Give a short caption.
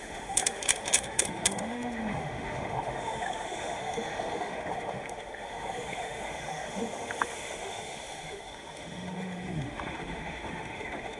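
Scuba regulator breathing underwater.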